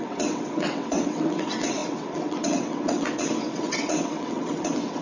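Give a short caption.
A metal spoon scraping and clinking against a kadhai, stirring dry fruits roasting in ghee.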